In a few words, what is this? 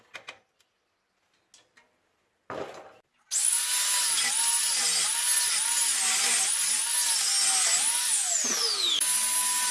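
angle grinder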